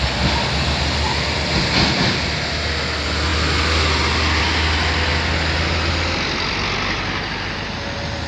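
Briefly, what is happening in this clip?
Heavy diesel trucks passing close by.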